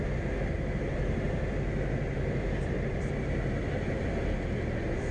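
Robin HR200 light aircraft's piston engine and propeller running steadily, heard from inside the cockpit with constant airflow noise, as the plane floats over the runway on landing.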